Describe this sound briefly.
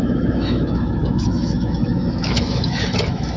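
Steady low road rumble of a moving car heard from inside its cabin, engine and tyre noise together.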